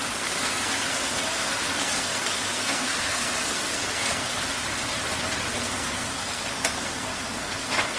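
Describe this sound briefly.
Chicken and vegetables sizzling in a frying pan, a steady hiss.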